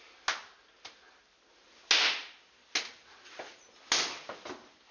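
Hands slapping together in an elaborate handshake greeting: a quick series of sharp slaps and claps, about eight in all, the two loudest at about two and four seconds in.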